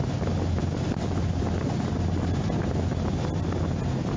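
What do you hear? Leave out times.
Passenger ferry's engines droning steadily while under way, loud and unbroken, with a thin high whine over the low hum.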